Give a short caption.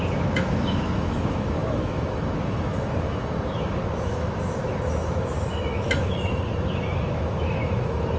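Outdoor ambience.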